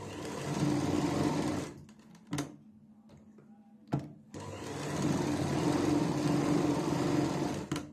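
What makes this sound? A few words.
sewing machine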